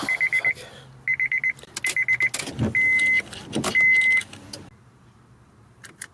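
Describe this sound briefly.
Keys jangling and turning in a 2004 Honda Civic's ignition.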